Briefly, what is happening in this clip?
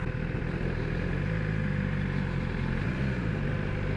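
BMW S1000XR's inline-four engine heard from on board the moving bike.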